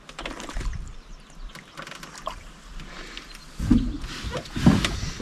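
Handling noises in a canoe: scattered light clicks and taps, with two duller thumps about three and a half and four and a half seconds in.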